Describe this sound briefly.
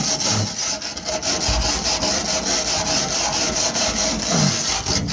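A hand tool scraping rust and loose, flaking paint off the galvanised steel inside a Fiat Ducato's sill, in quick repeated strokes.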